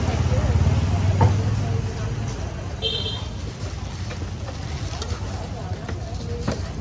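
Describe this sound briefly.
Roadside traffic: vehicle engines running close by, swelling and fading as they pass, with people talking in the background.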